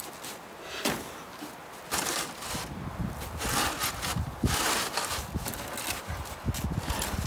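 A homemade metal ski-trail groomer being dragged out through deep snow, with footsteps crunching in the snow and irregular scraping and knocking. It is quiet at first, with a sharp click about half a second in, then a busy run of scrapes and thumps, the loudest a heavy thump about halfway through.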